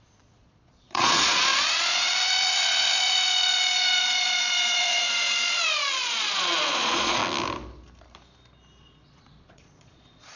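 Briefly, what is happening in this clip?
Bosch GSB 501 500-watt corded impact drill, set to hammer mode, run in several bursts.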